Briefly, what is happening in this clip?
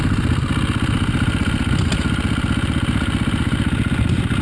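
Dirt bike engine running steadily at low revs close by, its firing pulses even throughout, with a couple of faint clicks over it.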